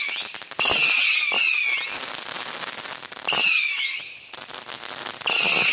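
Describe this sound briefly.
WECO Lord of Whistle 300-shot whistler firework battery firing.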